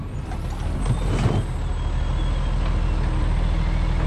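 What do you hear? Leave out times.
Automated side-loader garbage truck working at the curb: its diesel engine runs steadily while the hydraulic arm grabs and lifts a wheeled cart, with several clanks from the arm and cart.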